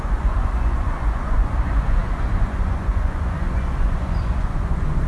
Gravias, Ag. Paraskevi, Greece - Deree Campus, outside of Chapel
Recording of campus for course project. Sound is unedited except for fade in and fade out.